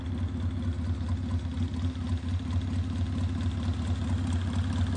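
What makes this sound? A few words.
motorcycle engine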